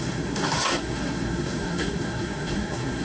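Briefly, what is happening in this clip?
Dishes and cutlery being washed by hand in a kitchen sink: scattered clinks and clatters.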